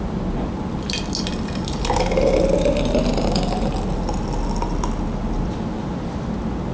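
Thick green smoothie poured from a blender jug into a glass jar. The pour starts about one and a half seconds in and lasts about two seconds, after two light clicks about half a second in.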